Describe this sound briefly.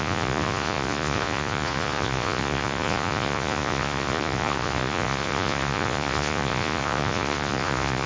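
Steady, even rushing noise like a running stream, with no change in level or pattern.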